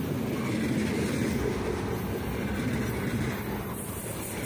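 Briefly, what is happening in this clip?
Container flatcars of a long freight train rolling past at close range: a loud, steady rumble of steel wheels on rail with occasional clacks.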